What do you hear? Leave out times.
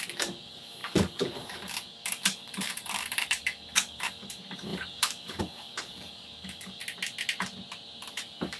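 Hands working at a wooden workbench: irregular clicks, taps and knocks with a few short rustles, as paper is pressed onto a board, bar clamps and a hot glue gun are handled, and a plastic jug and measuring cup are set down, over a faint steady hiss.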